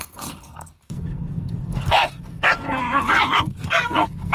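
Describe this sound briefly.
Pembroke corgi barking and yipping at the sweeping windshield wipers, about six sharp barks in quick succession. Under them is the steady low hum of a car on the road, heard inside the cabin.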